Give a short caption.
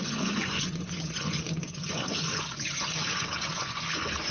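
Water poured in a steady stream into a stainless steel sink and down its drain.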